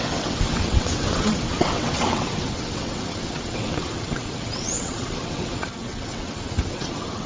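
Outdoor ambience with a steady high-pitched insect drone, a few faint clicks, and one short rising chirp about four and a half seconds in.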